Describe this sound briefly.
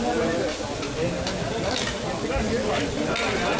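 Background voices of players and spectators.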